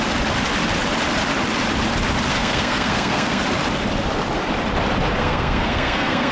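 Fast mountain stream rushing and splashing over rocks close to the microphone, with a plastic water bottle held in the flow to fill it.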